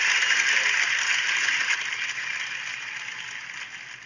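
A handheld rattle shaken steadily, giving a grainy hiss that fades out toward the end.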